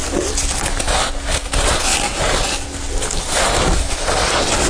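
Close-up biting and crunching of snowy ice coated in matcha powder, in irregular crisp crunches that grow denser and louder near the end.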